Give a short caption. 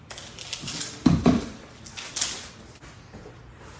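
Bare feet and hands thudding on a laminate floor as a young gymnast tumbles.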